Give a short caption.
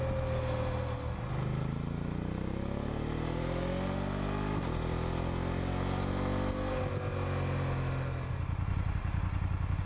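BMW F850GS's 853 cc parallel-twin engine through its stock exhaust, accelerating and shifting through the gears with a quickshifter. The pitch climbs in repeated sweeps with short breaks at each shift and drops back between pulls.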